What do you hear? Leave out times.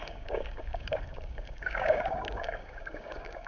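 Muffled underwater water noise picked up by a submerged camera: gurgling and sloshing.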